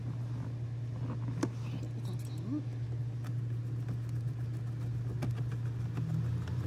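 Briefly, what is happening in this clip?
Plastic dashboard trim around a MINI Cooper's round centre display being handled and pressed back into place: scattered clicks and light knocks.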